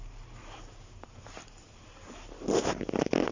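A brief rasping rustle about two and a half seconds in, lasting about a second, much louder than the faint room tone and light ticks before it.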